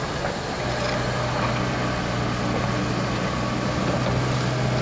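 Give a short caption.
Honeybee colony humming steadily at the hive.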